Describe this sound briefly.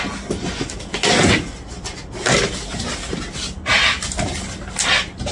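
Knife slicing packing tape on a cardboard box.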